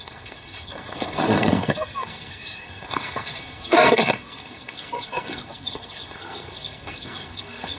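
A chicken calling: a faint call about one and a half seconds in, then one short, loud squawk about four seconds in.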